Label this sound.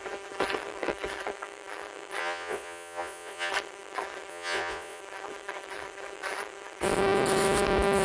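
footsteps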